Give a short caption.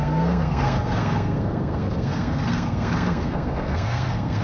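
Tuff truck's engine heard from inside the cab, revving up and dropping back again and again as the throttle is worked. The truck's body and roll cage rattle and bang over bumps.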